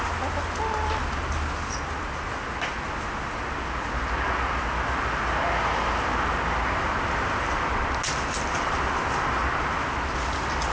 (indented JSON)
{
  "title": "Les poules de la cave40",
  "date": "2010-09-16 16:31:00",
  "description": "Le repas des poules à la cave40\nBourges\nMais où est Camille ?",
  "latitude": "47.08",
  "longitude": "2.39",
  "timezone": "Europe/Paris"
}